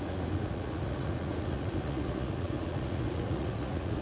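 Steady rush of airflow through an ultralight aeroplane's cockpit as it glides with the engine shut off and the propeller stopped, with a low steady drone underneath.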